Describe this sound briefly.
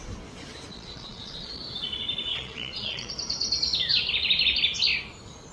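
A bird singing outdoors.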